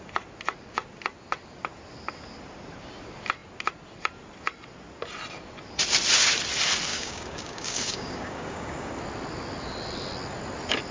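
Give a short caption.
Kitchen knife chopping onion on a wooden cutting board.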